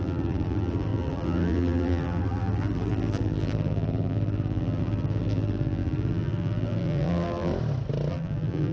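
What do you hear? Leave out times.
Dirt bike engine running at low revs, pitch shifting with the throttle as the bike crawls over loose rock, with occasional knocks and clatter from rocks under the wheels.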